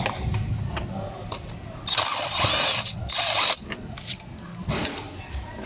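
Screwdriver working the screws of a Yamaha Mio i 125's plastic air filter cover, with uneven clicking and rattling of the tool and cover. The noise grows louder for a stretch about two seconds in.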